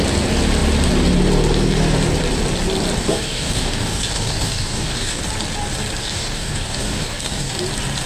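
Meat sizzling on an electric grill pan: a steady hiss with scattered small ticks.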